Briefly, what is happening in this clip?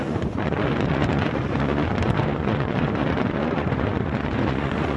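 Wind rushing steadily over the microphone of a moving Bajaj Pulsar NS160 motorcycle, with the bike's running and road noise beneath it.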